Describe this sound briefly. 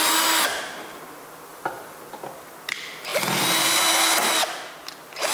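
Cordless drill taking screws out of an inverter's sheet-metal cover.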